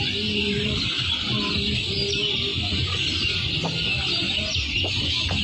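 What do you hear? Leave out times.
Many birds chirping and calling together in a dense, steady chorus of short high chirps, over a low rumble.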